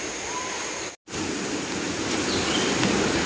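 Jungle ambience: a steady background hiss with a few faint, short bird chirps. The sound drops out completely for a moment about a second in.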